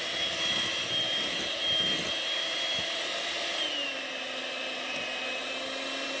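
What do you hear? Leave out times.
Electric hand mixer running steadily, its beaters churning a thick cream cheese and whipped-topping mixture in a glass bowl.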